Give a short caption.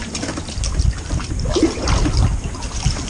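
A hooked crappie splashing at the water's surface as it is reeled in on a spinning rod, with small ticks and handling noise.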